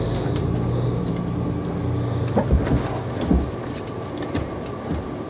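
Great Dane mouthing and nosing a small toy basketball across a rug: scattered light clicks and jingles, with two soft thumps about two and a half and three and a half seconds in, over a steady low hum.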